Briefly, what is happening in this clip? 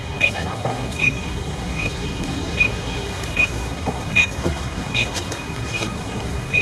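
Steady road traffic noise.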